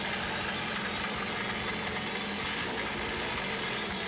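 VW Beetle's air-cooled flat-four running steadily at low revs through an EMPI stinger exhaust.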